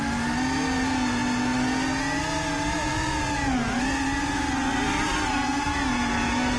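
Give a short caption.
Quadcopter drone's propellers humming at a steady pitch, dipping briefly a couple of times as the throttle changes. Dirt bike engines rev faintly underneath at times.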